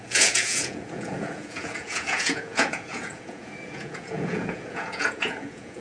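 Kitchen handling sounds at a counter: a series of short clatters and rustles as a bowl and utensils are moved about, the loudest about half a second in.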